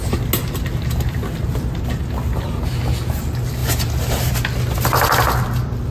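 French bulldog and puppies moving about on puppy pads, light scuffs and paw taps over a steady low hum; about five seconds in, one of the dogs lets out a short, loud squeal.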